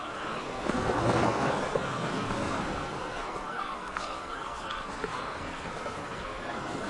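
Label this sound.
stream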